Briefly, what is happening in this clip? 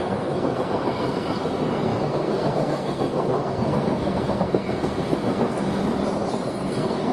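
Freight cars of a passing manifest train rolling by.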